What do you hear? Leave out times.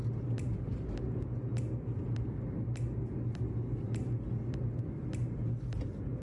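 A car driving along a street, heard from inside the cabin: a steady, loud, low rumble of engine and road noise.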